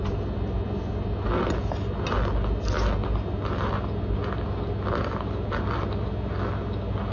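A mouthful of cornstarch chunks being chewed: a soft crunch about twice a second, starting about a second in.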